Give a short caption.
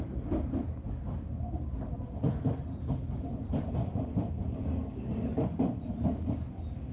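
Inside an Odakyu commuter train car running along the line: a steady rumble with the wheels clacking sharply over rail joints and points.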